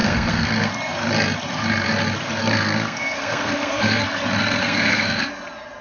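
Electric hand mixer running, its twin beaters whisking buttermilk and water in a steel bowl, the motor's hum swelling and dipping as it churns. It cuts off about five and a half seconds in.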